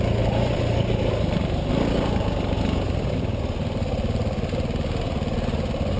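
Single-cylinder four-stroke engine of a 2010 KTM 450 XC-W dirt bike running steadily at low revs.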